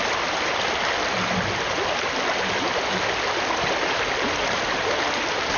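Steady, even rushing of a flowing creek, with no other clear sound except a faint tick about one and a half seconds in.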